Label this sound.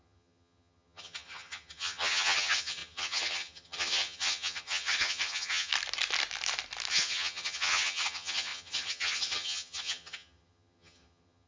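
packaging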